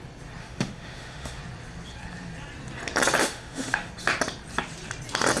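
Hands squeezing and shaking an upside-down plastic squeeze bottle of hair gel, giving short bursts of plastic crackling. The loudest bursts come about two and a half seconds in and again about five seconds in, with smaller ones between.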